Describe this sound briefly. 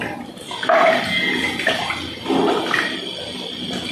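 Wooden spoon stirring a watery mix of toor dal, tomato and spices in a steel pressure cooker: faint, uneven swishing and splashing of the liquid.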